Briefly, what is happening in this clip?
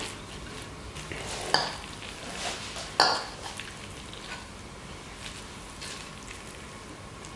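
A gloved hand mixing and squeezing dumpling filling of minced pheasant and chopped greens in a stainless steel bowl, in rapid moist rustling strokes.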